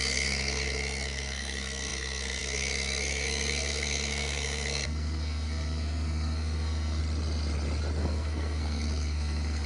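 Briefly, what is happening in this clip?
Snowcat's diesel engine running steadily, heard from aboard as the tracked vehicle drives over snow.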